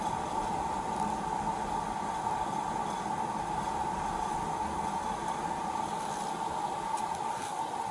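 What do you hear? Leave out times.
Steady road and engine noise inside a moving Ford police vehicle's cabin, picked up by a chest-worn body camera.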